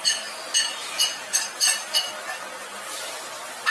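Metal spoon clinking against a plate and pan while scraping dry ground masala into the pan: about six sharp, ringing clinks in the first two seconds, then one more near the end.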